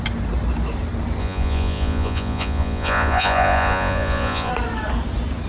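A metal spoon clinking a few times against a glass plate. About two and a half seconds in, a drawn-out animal call with a falling end lasts about two seconds.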